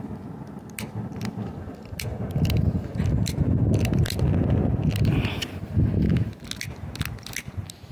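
Handling noise from a phone's microphone rubbing against hair: a scatter of sharp, irregular crackles and clicks over a low rumble that swells and fades.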